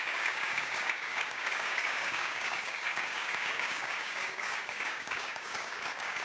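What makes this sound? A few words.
applause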